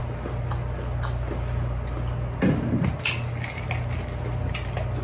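Close-up mouth sounds of chewing with small wet clicks. A little under three seconds in, a glass of ice water is lifted with a sharp knock and a clink of ice, and then he drinks from it. A steady low hum runs underneath.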